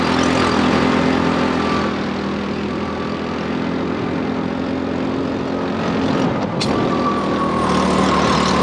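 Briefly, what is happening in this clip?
Rental go-kart running at race pace, its motor note rising and falling with speed.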